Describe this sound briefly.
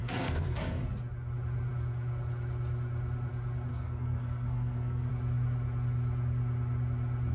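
Steady low machine hum with a few pitched overtones, over scattered clicks and knocks of a sheet-metal air handler housing being handled.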